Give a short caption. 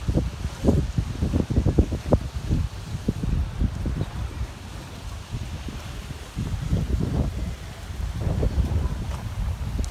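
Wind buffeting a phone's microphone in uneven gusts, a low rumble that comes and goes.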